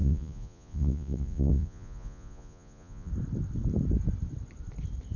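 Hands smoothing and shifting blouse fabric on a table: soft, irregular rustling and brushing. A steady high-pitched pulsing trill runs underneath throughout.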